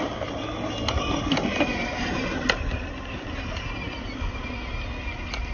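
Peg Perego John Deere ride-on toy tractor running across grass on its electric motor and plastic gearbox, with a few sharp clicks. It cuts off abruptly near the end.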